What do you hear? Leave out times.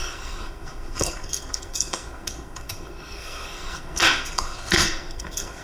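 Titan vegetable peeler scraping the tough skin off a mature zucchini rampicante squash in rasping strokes. Several sharp knocks and clicks come in between.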